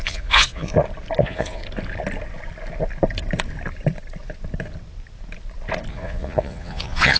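Muffled underwater sound from water moving around a submerged camera: a low rumble with many sharp clicks and knocks against the housing. It cuts off suddenly about seven seconds in.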